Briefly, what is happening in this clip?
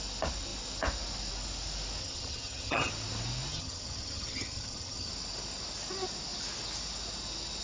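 Crickets chirring steadily in a high band, with sharp knocks of a hard object in short runs.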